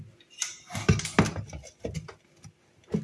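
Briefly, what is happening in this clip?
Scattered plastic knocks and clicks as the electric mini chopper's bowl and motor top are handled and fitted together.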